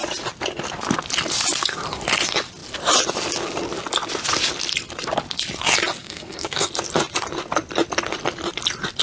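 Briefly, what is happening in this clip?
Close-miked eating: crunchy bites and chewing of a sesame-crusted bun topped with a crisp biscuit, in irregular crunches throughout.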